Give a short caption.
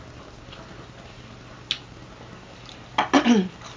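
Close-miked eating sounds of a person eating chicken wings.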